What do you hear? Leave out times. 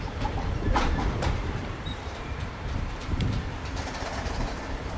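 Freight train of open box wagons rolling slowly past.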